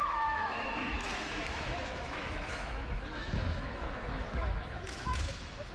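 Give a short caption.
Indistinct chatter of players and onlookers echoing in a large gym hall, with a ball thumping on the wooden floor and a few short, high sneaker squeaks on the hardwood.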